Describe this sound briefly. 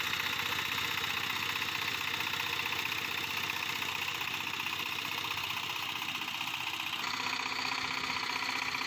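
Power tiller's single-cylinder diesel engine running steadily under load as it drives a rotavator and cage wheels through wet paddy mud.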